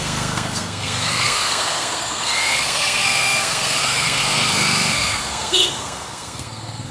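Motor vehicle engines running close by, swelling and fading several times as traffic passes.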